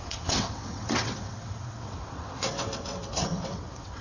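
Metal clicks and clinks from a stainless-steel Hobby Smoke cabinet smoker as its door is worked and meat on wire hooks is hung on the rail inside. The sharpest click comes about half a second in, another just after a second, and lighter clinks with a faint ring around three seconds.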